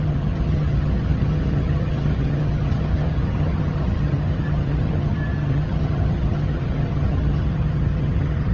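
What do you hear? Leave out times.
ADL Enviro400 double-decker bus engine running with a steady, unchanging hum.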